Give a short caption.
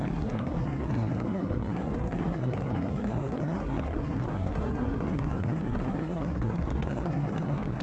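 Steady, loud jet-airliner cabin noise of a Boeing 767-300 climbing out after takeoff: an even, deep rumble of engines and rushing air, with no change in pitch.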